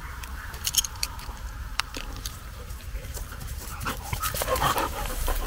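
A dog panting as it runs in with a retrieving dummy, louder from about three and a half seconds in as it comes close, over a low rumble of wind on the microphone.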